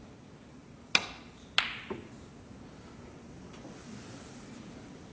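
Snooker shot: the cue tip strikes the cue ball with screw (low on the ball) about a second in. Just over half a second later comes a sharper clack as the cue ball hits an object ball, then a lighter knock.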